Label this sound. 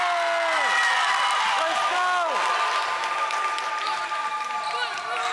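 basketball game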